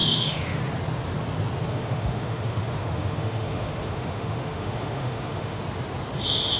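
Insects chirping in short, high-pitched pulses. Two louder, buzzier high calls about half a second long cut in, one right at the start and one about six seconds in.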